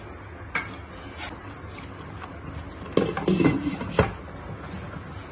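Glass pan lid with a metal rim being set onto a nonstick frying pan: a cluster of clinks and a sharp knock with brief ringing between about two and a half and four seconds in, after a single light tap about half a second in.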